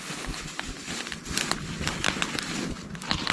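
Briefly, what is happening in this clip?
Wood fire crackling inside split-log bushcraft fire logs, with irregular sharp pops and snaps while the fire draws.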